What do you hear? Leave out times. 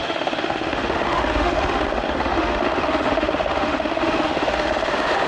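NH90 (Hkp 14) military helicopter's rotor and turbine engines running steadily as it approaches and descends to land.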